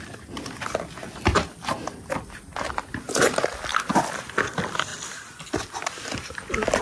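Footsteps of a hiker scrambling over rock and gravel in a steep canyon: irregular scuffs and crunches, a couple to a few a second, with a busier cluster about halfway through.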